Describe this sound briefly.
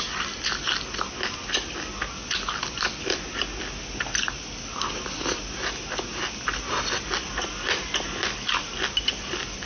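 Close-miked chewing and crunching of frozen passionfruit ice coated in black and white sesame seeds.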